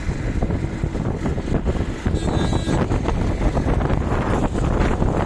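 Wind buffeting the microphone of a moving vehicle, over a steady low rumble of engine and road. A brief high-pitched tone sounds about halfway through.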